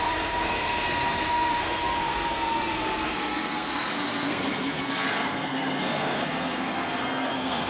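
Jet aircraft in flight: steady roar of the engines and rushing air, with a thin whine whose pitch drops slightly about two and a half seconds in.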